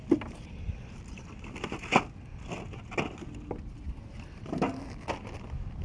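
Split firewood and dry kindling being set and dropped onto the grate of a steel fire ring: a series of irregular wooden knocks and clatters, the loudest a little under two seconds in, with rustling and crumpling of kindling and paper between them.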